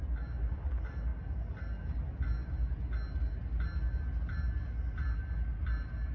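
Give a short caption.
Diesel locomotives at the head of a Union Pacific freight train running with a steady low rumble as they move very slowly toward the listener.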